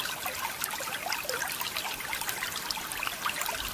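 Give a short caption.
Steady, faint background hiss with a trickling, crackly texture and many tiny ticks.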